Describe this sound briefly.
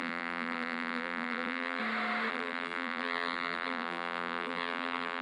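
International Harvester Pro Stock pulling tractor's turbocharged diesel engine running flat out under heavy load as it drags the sled. The pitch stays steady, wavering slightly.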